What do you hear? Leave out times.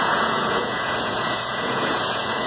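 Pressure washers spraying water onto window air-conditioner coils.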